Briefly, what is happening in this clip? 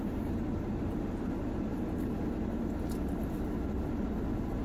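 Steady low hum of a parked car's idling engine and air-conditioning blower, heard inside the cabin.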